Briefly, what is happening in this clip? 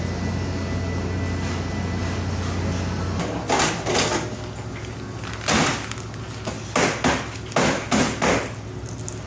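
Bakery kitchen work.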